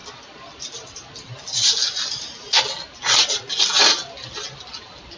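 Foil baseball card pack wrapper being crinkled and torn open by hand, a run of crackling rustles with the sharpest crackle about two and a half seconds in and two more just after.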